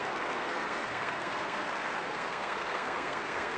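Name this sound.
applause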